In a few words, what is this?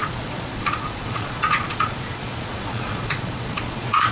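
thread tap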